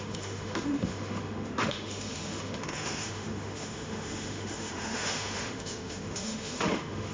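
Soft rustling of paper and plastic gloves as sandwich wraps are handled and wrapped, over a steady low hum, with a few brief knocks, the sharpest about six and a half seconds in.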